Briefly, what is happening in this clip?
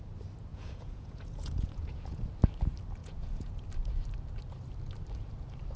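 Alaskan Malamute licking a large block of ice.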